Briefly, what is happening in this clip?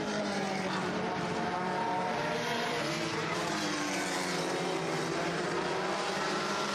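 Several dirt-track race cars running at speed around the oval, their engine notes overlapping and rising and falling in pitch as they go through the turns and pass.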